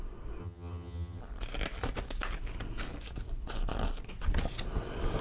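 Paper instruction leaflet rustling and crinkling as it is handled and unfolded, starting about half a second in, with many irregular sharp crackles.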